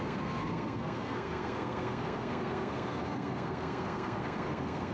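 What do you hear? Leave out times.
Go-kart engine heard onboard at racing speed.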